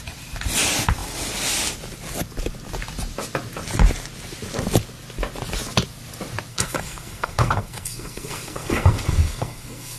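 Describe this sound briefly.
Close-miked ASMR hand sounds: fingers tapping and brushing near the microphone, giving irregular sharp taps and clicks.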